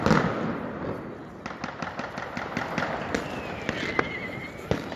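New Year's Eve fireworks and firecrackers: a loud bang right at the start, a rapid string of cracks about two seconds in, and scattered single bangs after. A thin whistle falls in pitch and then holds a little before four seconds in.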